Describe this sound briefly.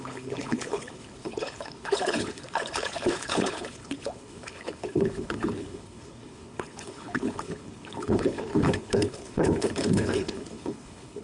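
Fishing tackle being handled in a kayak as a small catfish is reeled in and lifted out on the line.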